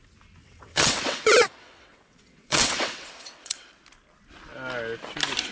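Three loud gunshots at a shooting stage, about a second, a second and a half and nearly two and a half seconds in. A voice starts near the end.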